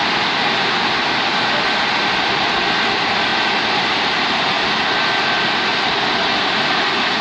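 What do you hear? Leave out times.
Rollover car wash machine running over a car: a loud, steady rushing of its spinning brushes, water and motors that holds even throughout.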